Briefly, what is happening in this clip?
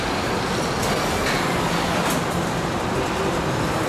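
Truck assembly plant floor.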